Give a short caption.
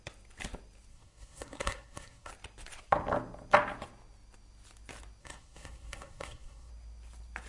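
A deck of tarot cards being shuffled by hand: a steady, irregular patter of quick card clicks and slaps.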